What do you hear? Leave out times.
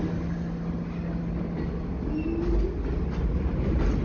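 R46 subway train standing with a steady electrical hum.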